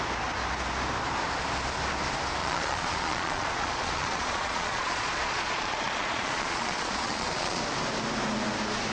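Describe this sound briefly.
Street traffic.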